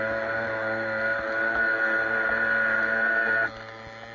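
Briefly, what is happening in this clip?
Motor of a homemade motorized surfboard running steadily under way, a constant buzzing hum with water rushing past.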